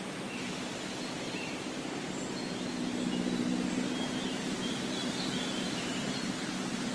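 Outdoor ambience: a few faint bird chirps over a low, steady hum that grows louder around the middle and then eases off.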